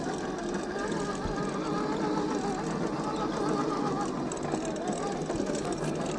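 Axial SCX10 II RC crawler's 550 21T brushed electric motor and gearbox whining as it crawls over rocks, the pitch wavering up and down with the throttle.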